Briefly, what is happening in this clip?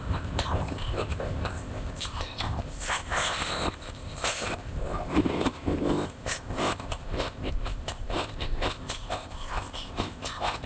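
Close-miked biting and chewing of yellow foam ice: a dense, continuous run of crisp crunches and crackles, with louder clusters each time a new bite breaks off.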